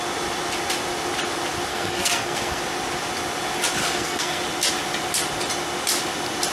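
Steady mechanical hum with a faint steady tone underneath, broken by about eight light clicks and taps as hands work the plastic fittings at the centre of a 35mm film roll on a projector platter.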